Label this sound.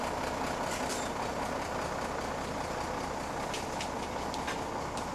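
truck engine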